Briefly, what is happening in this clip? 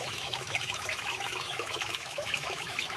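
Water trickling and splashing steadily into a garden fish pond, a continuous even flow.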